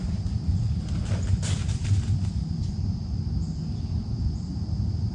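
Woodland ambience: a steady high insect trill over a low rumble, with a few brief rustling clicks between about one and a half and two and a half seconds in.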